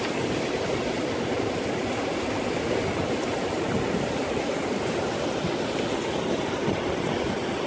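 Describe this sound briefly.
Steady splashing rush of water from a swimming pool's rock waterfall and bubbler fountain.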